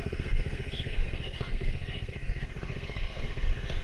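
Small single-cylinder go-kart engine, about 5–6 hp, idling with a steady, even firing pulse.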